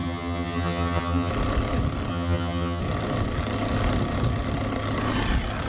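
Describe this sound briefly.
Wind buffeting the microphone in a steady low rumble, with the catamaran's engine running underneath.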